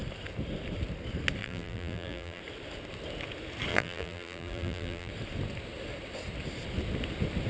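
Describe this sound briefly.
Wind buffeting the microphone of a mountain bike's camera at speed, with the tyres rolling over a dirt trail in a rough, gusting rumble. Several sharp clacks come as the bike jolts over bumps.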